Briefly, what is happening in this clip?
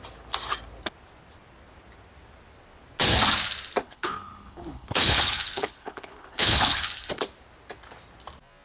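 Six rifle shots from an HK MR223 in 5.56/.223, fired in two groups of three with a pause between, each a sharp crack with a ringing echo off the range. The last three are fired through a Brügger & Thomet Rotex V suppressor.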